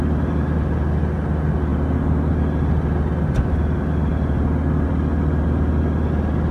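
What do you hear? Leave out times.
Car engine and tyre noise heard from inside the cabin while driving.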